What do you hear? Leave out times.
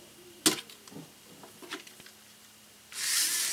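A few plastic clicks as a Lego robot is handled.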